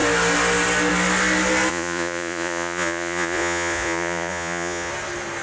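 Hot-diesel-class pulling truck's diesel engine running flat out under load as it drags the sled, loud and steady, its pitch creeping up; it eases off and fades over the last few seconds.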